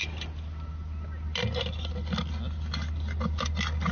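Steel tongs clinking and scraping on the charcoal-covered lid of a cast-iron Dutch oven: a few sharp metallic clicks, a cluster about one and a half seconds in and more toward the end, over a steady low hum.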